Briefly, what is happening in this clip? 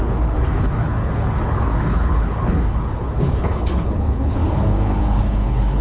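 Ghost train ride car rumbling steadily along its track.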